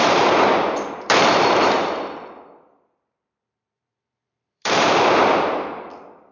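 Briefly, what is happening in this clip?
Four shots from a Ruger LC9s compact 9mm pistol, fired at uneven intervals.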